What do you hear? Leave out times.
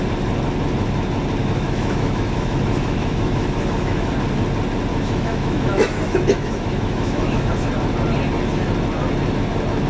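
Diesel engine of a 2012 NABI 416.15 (40-SFW) transit bus heard from the back seats, running steadily.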